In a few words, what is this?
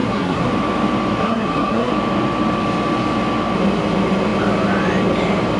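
HVAC unit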